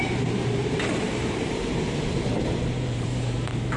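Steady low hum of an SMRT C751B train standing at the platform, with a few sharp knocks about a second in, midway and near the end. A steady tone stops just after the start.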